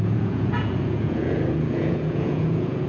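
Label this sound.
vehicle engine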